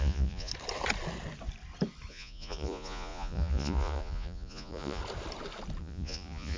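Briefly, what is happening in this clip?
Wind rumbling on the microphone over splashing water, with scattered knocks and clatter from the boat.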